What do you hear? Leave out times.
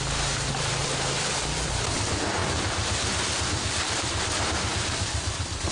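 Woven plastic sack and fresh tea leaves rustling as the leaves are packed into the sack by hand.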